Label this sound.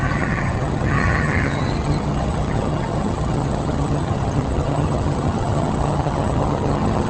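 bird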